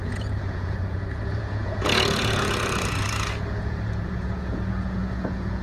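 Engine running steadily at low revs, most likely the machine moving the streetcar, with a broad rushing noise rising about two seconds in and fading a second and a half later.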